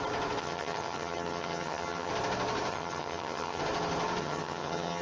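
8mm film projector running: a steady, rapid mechanical clatter from the film transport over a constant motor hum.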